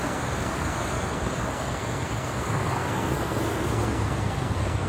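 Steady traffic noise from a busy multi-lane highway: cars and heavily loaded trucks passing at speed, a constant low hum of engines and tyre noise.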